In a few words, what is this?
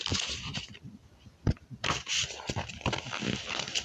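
book handling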